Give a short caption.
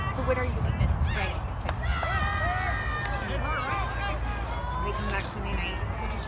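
Several high-pitched voices shouting and calling out at a distance.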